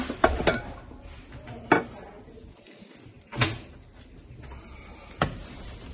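Handling of a glazed ceramic nukazuke pickling pot: several sharp knocks as the lid is lifted off, then a few more scattered knocks with soft scraping as hands dig in the rice-bran bed.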